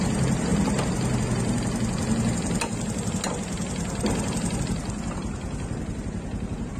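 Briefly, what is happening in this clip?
Honda Supra X's single-cylinder four-stroke motorcycle engine idling with a steady tak-tak-tak knock. The mechanic traces the knock to a cylinder bore worn barrel-shaped, leaving too much clearance for the piston: piston slap from a worn bore, though the engine does not smoke.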